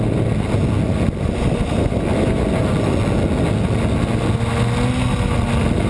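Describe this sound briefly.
Motor and propeller of a camera-carrying model aircraft in flight, heard from the onboard camera as a loud, steady drone over rushing air.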